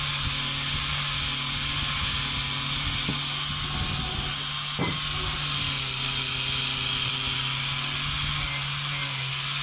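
Angle grinder with a crimped copper-wire cup brush scrubbing rust off a steel threaded rod: a steady motor hum under a harsh wire hiss. Near the end the grinder is switched off and winds down.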